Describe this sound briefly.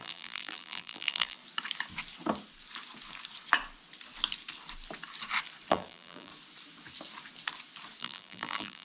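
Metal spoon stirring a thick cream cheese and walnut mixture in a glass bowl, with irregular clicks and scrapes of the spoon against the glass. A pan of bacon and shallots sizzles steadily underneath.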